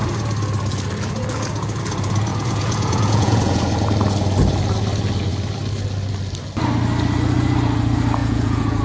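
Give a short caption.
Citroën 2CV air-cooled flat-twin engines running at low speed as the cars move slowly along.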